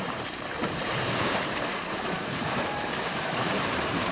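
River water sloshing and splashing around elephants and people wading in the shallows.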